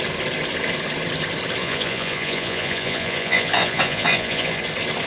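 Tomato and onion stew sizzling steadily in oil in a pot, with two sharp knocks a little under four seconds in and the sizzle growing louder near the end.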